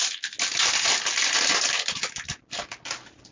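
A plastic trading-card pack wrapper being torn open and crinkled in the hands. It gives a run of crackling rustles that dies away about two-thirds of the way through.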